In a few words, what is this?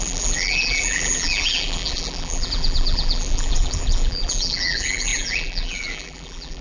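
bird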